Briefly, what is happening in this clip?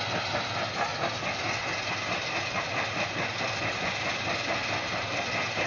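Stone crusher plant running steadily: a constant machine drone with a dense, continuous rattle of rock.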